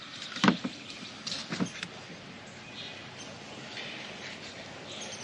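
A removed power steering pump being handled over a plastic drain pan as it is tipped to drain: one sharp knock about half a second in, then a few lighter clicks.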